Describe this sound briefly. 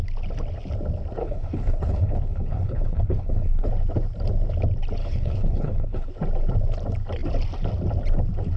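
Water splashing and lapping against a kayak under way, over a steady low rumble of wind on the microphone, with frequent small knocks.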